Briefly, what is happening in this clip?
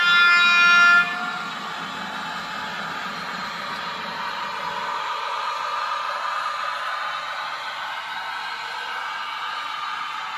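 N-scale model trains running on a layout.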